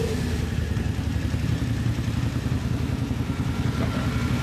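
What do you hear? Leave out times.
2011 Yamaha Cygnus-X scooter's 125 cc single-cylinder four-stroke engine idling steadily through an aftermarket JOSHO1 Hyper Racing exhaust.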